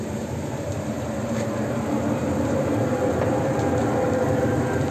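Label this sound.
frying food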